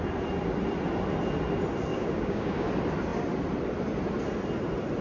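New York City subway train running in the station: a steady rumble with a faint high whine that comes and goes.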